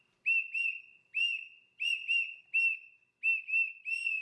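A child blowing a small plastic toy whistle: a run of short, high, steady-pitched toots, about nine, some in quick pairs, with the last one held longer.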